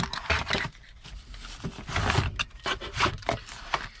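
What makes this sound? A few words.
packaging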